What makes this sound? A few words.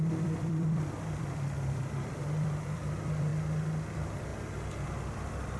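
hum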